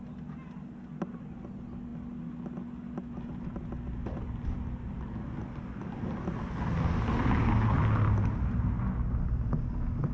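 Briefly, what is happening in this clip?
Outdoor ambience with a steady low machine hum.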